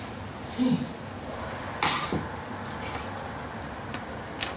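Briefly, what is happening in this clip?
Sharp plastic clicks, snaps and knocks as a steering-wheel clock spring's housing is pried apart and handled on a workbench.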